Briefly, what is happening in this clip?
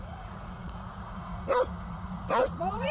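Dog barking.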